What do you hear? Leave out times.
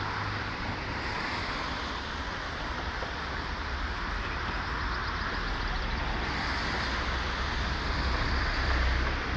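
Road traffic noise.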